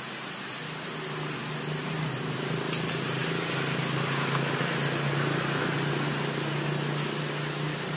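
Steady chorus of insects such as crickets, with a constant high-pitched whine over a hiss. Underneath, a low hum swells about half a second in and eases off near the end.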